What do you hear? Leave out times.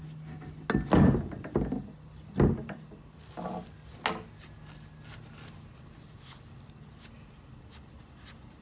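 An engine valve is lapped against its seat in a Honda Accord V6 cylinder head with a suction-cup lapping stick and grinding compound.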